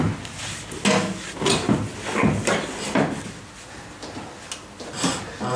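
Metal parts knocking and clunking as they are handled and fitted into the car: about eight separate knocks, each with a short ring, and a lull about four to five seconds in.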